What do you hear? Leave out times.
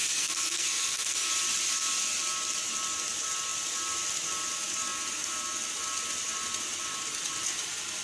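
KATO model trains running on their track.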